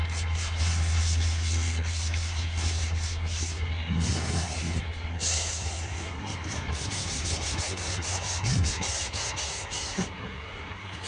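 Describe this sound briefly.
Hand rubbing of a garden tractor's painted sheet-metal hood with a pad, a fast, steady scrubbing of short strokes.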